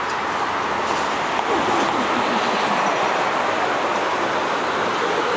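Articulated city bus driving past close by: a steady, even rush of vehicle noise.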